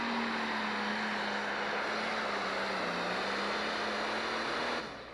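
The single-turbo diesel of an International 1066 pro stock pulling tractor runs flat out under load, dragging the sled. Its pitch sags a little about three seconds in, and the sound drops away abruptly about five seconds in.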